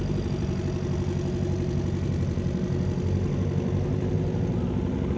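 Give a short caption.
Antique motorcycle engine idling close by, a steady, fast, even pulse of firing.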